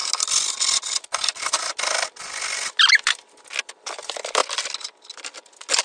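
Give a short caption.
Scattered scrapes and clicks as rust grit is cleared by hand from the bottom channel of a steel car door.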